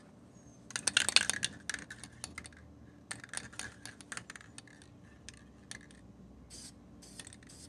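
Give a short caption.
Aerosol spray paint can sprayed in short hissing bursts.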